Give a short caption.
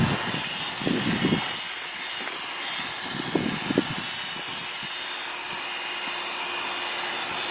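Oster A5 electric animal clipper running steadily with a continuous buzz as it cuts through a Brittany's coat.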